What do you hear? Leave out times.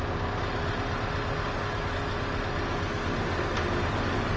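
Scania R650's V8 diesel engine running steadily under the crane's hydraulic load.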